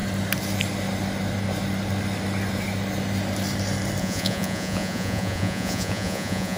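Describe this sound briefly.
A steady low machine hum, unchanging, with a few faint ticks here and there.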